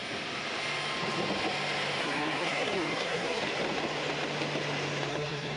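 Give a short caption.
Two-car KiRo 47 'etSETOra' diesel railcar passing close by: a steady diesel engine hum over rail and wheel noise.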